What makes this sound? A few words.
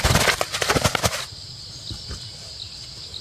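bird wings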